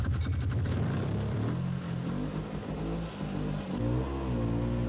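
Snowmobile engine starting up and revving as the machine pulls away. Its pitch steps up and down a few times, then settles into a steady run about four and a half seconds in.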